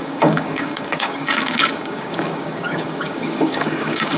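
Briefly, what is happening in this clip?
Light clicks and taps of wooden popsicle-stick parts being handled and fitted together on a table.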